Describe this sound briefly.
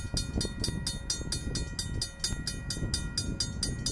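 Level crossing warning bells ringing fast and evenly, the alarm for an approaching train, over gusty wind buffeting the microphone.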